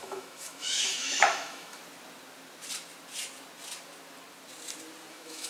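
Small kitchen knife cutting crisp jambo (Malay apple) fruit: a series of short, crunchy cuts spaced irregularly about half a second to a second apart. A little after half a second in there is a louder, longer rustle that ends in a sharp clack, the loudest sound here.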